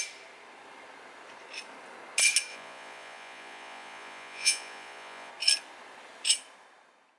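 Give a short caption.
Irregular sharp metal clinks, each with a short ring, as the steel parts of a combined drawbar wrench and spring-loaded sliding hammer tool knock together while it is handled.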